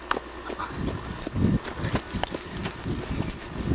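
Soft, irregular low thumps, several a second, starting about a second in, with a few sharp clicks among them.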